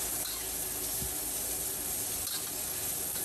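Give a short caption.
Noodles stir-frying in a hot wok: steady sizzling.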